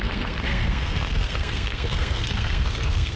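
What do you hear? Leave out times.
Wind buffeting the microphone and tyre noise from a bicycle rolling on asphalt, a steady rumbling rush with scattered small clicks throughout.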